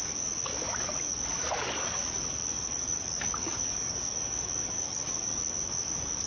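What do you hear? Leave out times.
Steady high-pitched insect drone.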